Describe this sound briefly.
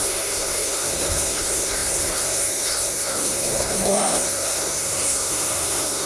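Electric hair clipper with a No. 2 guide comb, lever closed, running with a steady hum while it cuts through short hair, blending out the line left by the No. 1 guard in a fade.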